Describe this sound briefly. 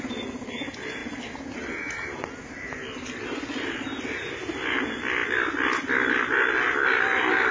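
Breeding chorus of many male Indian bullfrogs croaking together in monsoon floodwater.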